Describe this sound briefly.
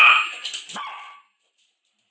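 Small dog barking, about five sharp, high-pitched barks in quick succession.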